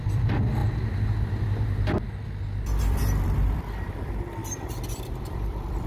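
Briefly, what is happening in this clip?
Diesel dump truck engine running steadily as the tipper bed is raised and a load of rock and soil slides out.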